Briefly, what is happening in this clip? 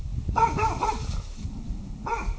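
Welsh springer spaniel barking at a coverall that has been suddenly raised in front of it as a startle test.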